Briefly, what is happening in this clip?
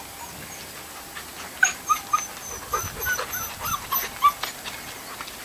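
Six-week-old golden retriever puppies whimpering and yipping in short, high squeaks that bend in pitch, scattered irregularly throughout.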